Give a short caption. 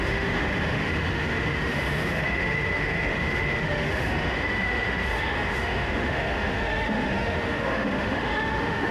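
Electric commuter train running at speed, heard from inside the carriage: a steady rumble of wheels on track with a constant high whine over it.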